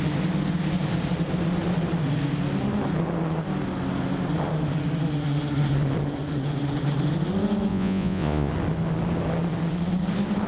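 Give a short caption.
Blade 350 QX quadcopter's brushless motors and propellers humming steadily, heard from the camera mounted on the drone, the pitch swooping up briefly a few times as the throttle changes.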